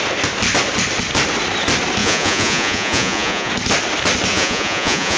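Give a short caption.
Aerial fireworks going off in a rapid, unbroken string.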